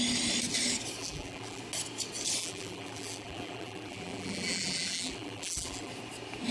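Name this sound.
sanding stick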